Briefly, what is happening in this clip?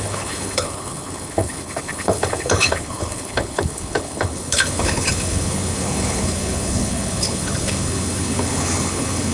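Metal cookware and utensils clinking and knocking over and over, over the steady sound of a lit portable gas stove.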